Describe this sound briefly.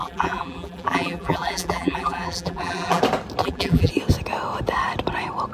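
A woman whispering close to the microphone, broken by many short sharp clicks and taps scattered throughout.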